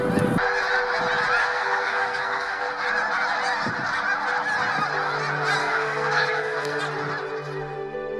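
A large flock of snow geese calling all at once, a dense chorus of overlapping honks that starts abruptly just under half a second in.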